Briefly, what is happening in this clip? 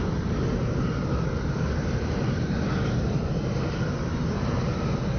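GrillBlazer GrillGun propane torch running at a loud, steady roar as its flame is swept over the soil of a raised bed.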